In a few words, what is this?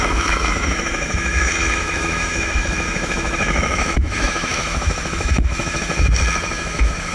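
helicopter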